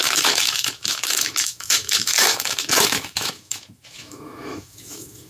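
Foil wrapper of a 1990–91 Skybox basketball card pack being torn open and crinkled: dense crackling for about three and a half seconds, then only faint rustles.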